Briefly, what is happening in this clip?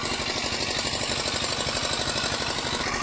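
A small engine running steadily with a fast, even knocking beat.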